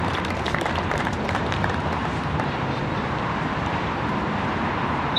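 Steady crowd background at a beach volleyball match, with a few scattered claps at first, then a short, high referee's whistle blast near the end.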